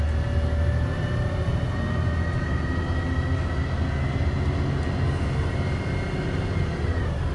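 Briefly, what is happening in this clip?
DAF DB250 double-decker bus's diesel engine running steadily at low revs.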